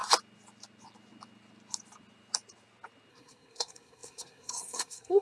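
A small cardboard box of essential oil bottles being opened and handled: a scraping rustle just after the start, then scattered small clicks and taps of cardboard and bottles. A short pitched sound comes about four and a half seconds in.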